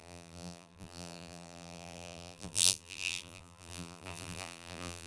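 Box-cutter blade scraping along the packing tape of a cardboard box, a steady rasp. About three seconds in there is a short loud rip as the box is opened, then rustling and light knocks of the cardboard flaps being folded back.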